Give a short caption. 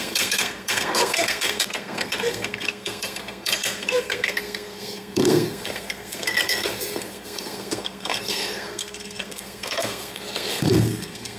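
Steel spanners clinking and scraping against brass refrigerant quick couplings on copper lines as a coupling is held and unscrewed, a stream of small irregular metallic clicks.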